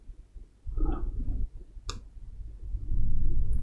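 A quiet moment broken by one sharp click just after two seconds in, with faint low rustling in the last second.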